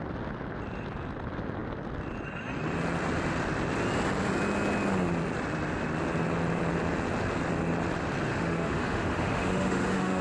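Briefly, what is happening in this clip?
Onboard sound of a radio-controlled Sig Senior model airplane: its motor and propeller running under rushing wind.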